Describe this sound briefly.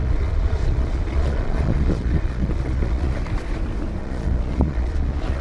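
Wind buffeting the microphone of a Cannondale Topstone gravel bike rider at riding speed. Under it are steady tyre rumble on a dirt trail and frequent short knocks and rattles from the bike over bumps.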